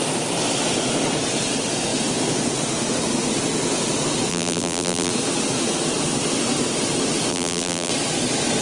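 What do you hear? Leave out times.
Hot-air balloon's propane burner firing close overhead: a long, steady rushing blast.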